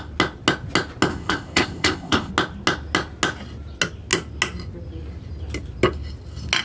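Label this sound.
hammer, angle grinder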